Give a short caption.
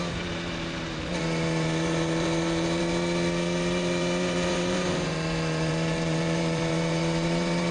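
Sport motorcycle engine heard from an onboard camera, pulling steadily along the road with its pitch slowly climbing.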